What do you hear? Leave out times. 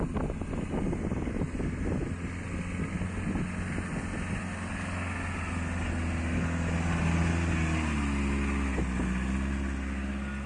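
Toyota Hilux pickup wading through a river.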